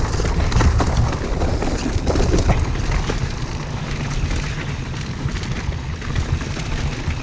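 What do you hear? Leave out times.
Mountain bike riding down a rough trail, heard from a chest-mounted camera: steady wind buffeting on the microphone, with tyres on dirt and stones and the bike rattling and knocking over the bumps.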